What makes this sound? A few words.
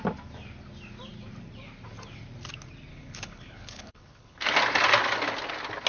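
chicken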